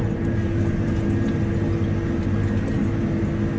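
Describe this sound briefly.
Case Maxxum tractor's diesel engine running steadily under load while pulling a Super Tatú eccentric 56-disc harrow, a constant drone over the hiss and clatter of the discs cutting and throwing soil.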